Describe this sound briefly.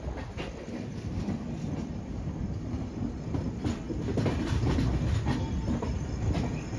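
Indian Railways passenger train rolling over points into a station: wheels knocking and clicking over rail joints and crossings over a steady rumble, with some wheel squeal.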